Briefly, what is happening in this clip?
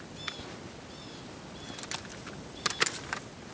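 Robinson Armament XCR rifle being handled and function-checked after being buried in sand.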